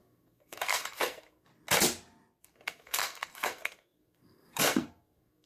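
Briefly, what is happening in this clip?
Nerf Elite Disruptor dart blaster being primed and fired over and over.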